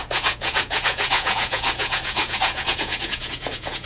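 Shoe brush swept rapidly back and forth over the leather upper of an Allen Edmonds Margate shoe, about seven strokes a second, easing off slightly near the end.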